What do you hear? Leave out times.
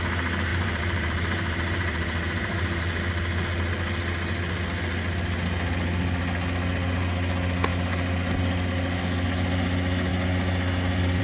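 Small engine of a student-built Shell eco-car running at a steady pitch as the car drives along, growing gradually fainter as it pulls away.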